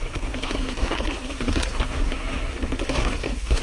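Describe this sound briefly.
YT Jeffsy full-suspension mountain bike riding over a dry, rocky dirt trail: continuous tyre crunch and rumble with frequent clicks and knocks from the chain and frame rattling over stones, and wind on the microphone.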